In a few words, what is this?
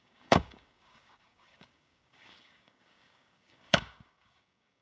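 axe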